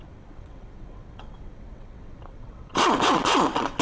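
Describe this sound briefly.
Pneumatic impact wrench hammering on a bolt at the steering knuckle.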